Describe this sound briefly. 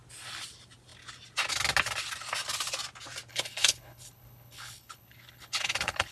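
Pages of a glossy paper magazine being turned and handled by hand.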